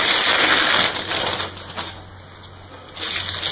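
Clear plastic packaging bag crinkling as a hand blender is pulled out of it. The crinkling runs for about two seconds, stops for about a second, then starts again near the end.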